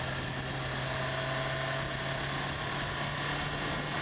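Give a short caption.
BMW K1300R inline-four motorcycle engine running at a steady cruise.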